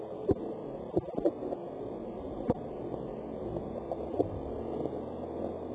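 Steady rain hiss with about six sharp taps scattered through it.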